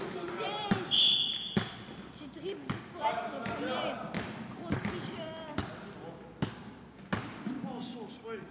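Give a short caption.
Basketballs bouncing over and over on a gym floor, with voices in the background of a large hall. Three short high-pitched tones cut through.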